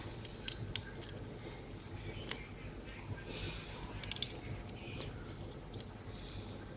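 Plastic model-kit parts being handled and fitted onto a peg: faint scattered clicks and rubbing of hard plastic, with one sharper click about two seconds in.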